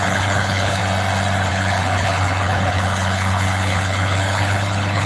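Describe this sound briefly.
Diesel tractor engines, a Kubota and a Mahindra, running hard under heavy load as the two tractors pull against each other in a tug of war.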